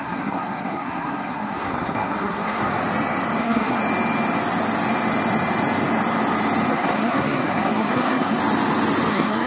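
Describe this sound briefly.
Balkar Grain Master combine harvester's diesel engine running steadily with the machine's working noise.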